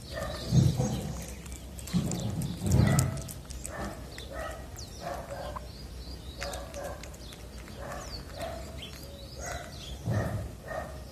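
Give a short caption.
Tabby cat eating wet cat food from a plastic dish close to the microphone.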